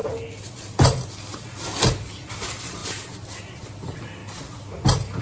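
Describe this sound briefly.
A large ball of bread dough being handled on a wooden counter.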